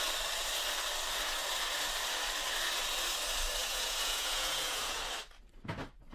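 Cordless Ryobi reciprocating saw running steadily as its blade cuts through the wet, densely matted roots and soil of a bonsai root ball. It stops about five seconds in, leaving a few short light knocks.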